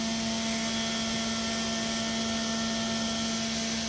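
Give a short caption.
Machinery running steadily: a loud, constant drone with a strong steady hum and several fixed higher tones over a noisy rush.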